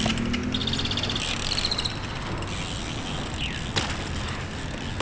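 BMX bike's rear hub ratcheting in short runs of rapid ticking as the rider coasts over concrete, with two sharp clicks later on.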